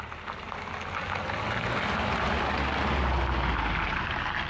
Sound effects > Vehicles
a combustionengine car driving by